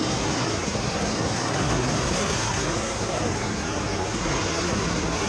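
Ocean surf breaking and washing over a rocky shoreline: a steady, continuous rush of churning water.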